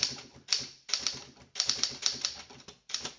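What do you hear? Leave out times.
Olympia SG1 wide-carriage manual typewriter being typed on.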